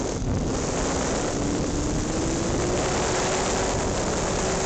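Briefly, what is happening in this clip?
Radio-controlled airplane's motor heard from on board in flight, its drone changing pitch with the throttle.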